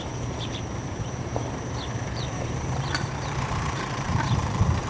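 A steady low engine-like rumble, with short high chirps recurring through it and a single sharp click about three seconds in.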